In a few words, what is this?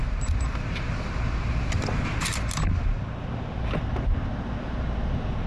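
power ratchet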